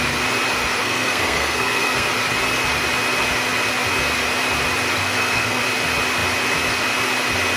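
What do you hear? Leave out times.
Countertop blender with a glass jar running steadily, blending frozen blackberries and milk.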